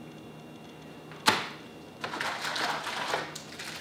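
A single sharp click about one and a half seconds in, then irregular crinkling and rustling of a plastic packaging bag holding a test lead.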